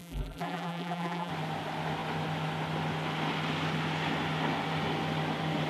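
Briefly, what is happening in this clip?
Motorboat running at planing speed.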